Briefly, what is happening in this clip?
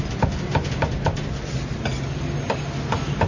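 Cooking utensils knocking and clinking at a street food stall over a steady low hum.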